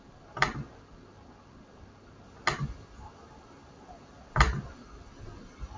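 Three faint clicks about two seconds apart, each a quick double click, against near silence: a computer mouse being clicked.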